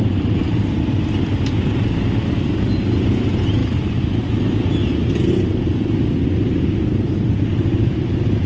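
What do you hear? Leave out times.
Many motorcycle engines idling and creeping along together in a dense traffic jam, a steady low engine rumble.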